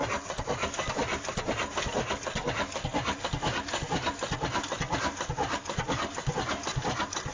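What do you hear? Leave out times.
Ruston-type single-cylinder desi diesel engine running steadily under the sawmill, a rapid, even mechanical clatter that holds the same level throughout.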